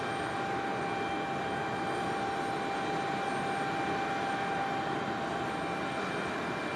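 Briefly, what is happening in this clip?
Aircraft jet turbine running steadily: a constant whine over an even rushing hiss, with no change in pitch or level.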